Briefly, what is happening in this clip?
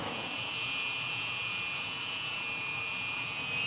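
Aermacchi MB-339PAN jet's Rolls-Royce Viper turbojet running with a steady high whine.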